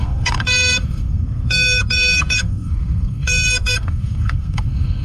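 Morse code (CW) tones from a ham radio transceiver's speaker: a steady low beep keyed on and off in short dits and longer dahs, in three brief groups a second or so apart.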